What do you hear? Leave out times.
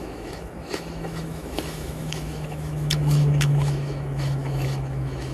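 Close-up chewing of a raw peeled cheonmundong (Asparagus cochinchinensis) tuber with an ilyeopcho fern frond: a series of short crisp crunches and mouth clicks.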